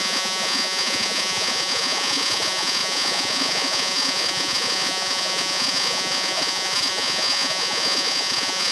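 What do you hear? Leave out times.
Vacuum cleaner running steadily: an even rush of air with a thin, high whine held on one pitch.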